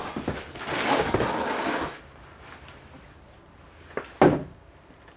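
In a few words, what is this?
exercise bike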